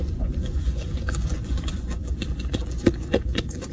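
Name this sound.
chain strap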